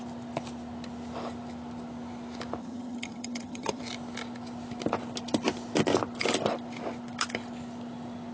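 Scattered clicks, taps and paper rustles of a journal cover and pages being handled at a Zutter Bind-It-All binding machine. They are busiest about five to seven seconds in, over a faint steady hum.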